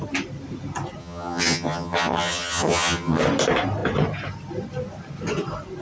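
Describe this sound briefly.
Scattered small clicks and light knocks from hands handling wires and the plastic casing of an opened hair dryer.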